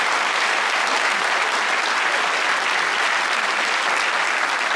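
A theatre audience applauding steadily, a dense even clatter of many hands clapping.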